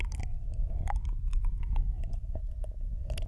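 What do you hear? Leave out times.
Close-up binaural ear-licking mouth sounds: a man's wet tongue and lip clicks and smacks, irregular and many, right against a microphone's ear, over a steady low rumble.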